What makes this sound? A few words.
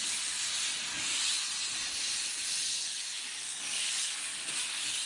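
steam locomotive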